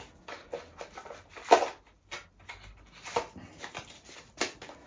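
Scattered light taps and rustles of card decks and their boxes being handled, with a few sharper taps about one and a half seconds in, near three and a half seconds, and near the end.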